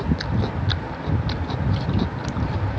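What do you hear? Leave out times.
Eating by hand from a steel plate: fingers squishing and pressing rice and fish curry together, with chewing, giving many small scattered clicks and wet ticks over a steady low rumble.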